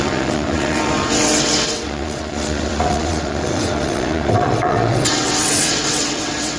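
Felder AD 951 planer-thicknesser running while a chestnut board is jointed on edge: a steady machine hum, with cutting noise during two passes, one at the start and another from about four and a half seconds in. A wooden knock sounds as the board is set back on the infeed table between the passes.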